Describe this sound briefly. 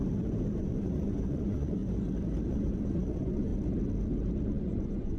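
Steady loud rumble inside the cabin of a Boeing 737-800 rolling along the runway after landing: engine noise and wheel rumble, deep and unchanging.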